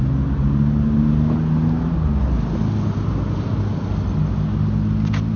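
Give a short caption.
Road traffic: motor vehicle engines running steadily at low revs, their pitch drifting slowly.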